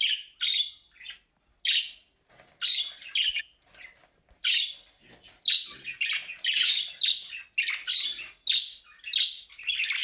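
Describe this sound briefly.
A group of pet budgerigars chirping: rapid, high, short calls one after another.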